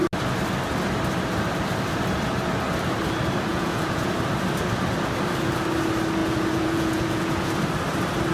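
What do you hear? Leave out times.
Takano B201 slitter rewinder running: steady mechanical noise of its rollers and drive with a steady hum.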